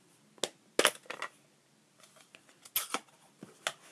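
A scattering of short, sharp hard-plastic clicks and taps, the loudest about three seconds in: a clear acrylic stamp block and a plastic ink pad case being handled while a rubber stamp is inked on the ink pad.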